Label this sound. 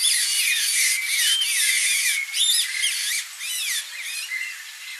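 songbird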